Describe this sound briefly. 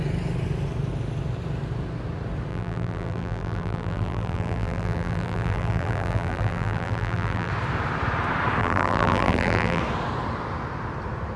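Road traffic passing.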